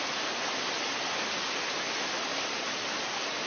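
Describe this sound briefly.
Steady, even outdoor hiss with a few faint rustles, footsteps on a grassy path through a maize field.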